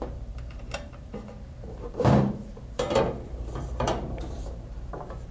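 A few light clicks of a screw being worked loose, then a sharp knock about two seconds in and several softer knocks as the Muse laser cutter's side panel is lifted off its case and handled.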